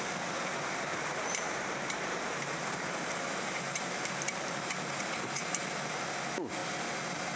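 Steady mechanical hum with a constant noisy hiss, with a few faint light clicks.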